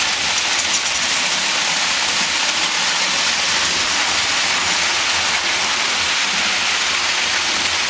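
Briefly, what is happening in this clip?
Lionel O-gauge electric toy train running on three-rail track: a steady, even rushing noise.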